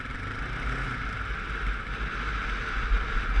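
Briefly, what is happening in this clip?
Dirt bike engine running and revving up and down as it rides over sand, over a heavy low wind rumble on the bike-mounted microphone.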